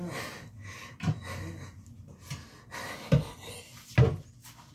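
A short wavering whine at the start, then three sharp knocks, the loudest about four seconds in.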